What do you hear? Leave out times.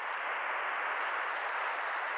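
Sea surf washing and churning against a rocky shoreline: a steady rush of moving water.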